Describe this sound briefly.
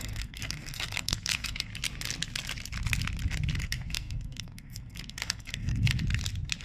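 Foil wrapper of a Pokémon booster pack crinkling and tearing as it is worked open by hand, with many small crackles.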